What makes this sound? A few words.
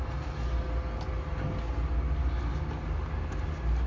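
motor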